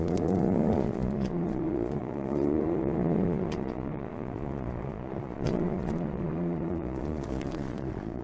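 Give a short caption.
Alfa Romeo 156's 2.5-litre Busso 60-degree V6 revving up and down several times, in a recording with the band around 250 Hz cut down by equalization.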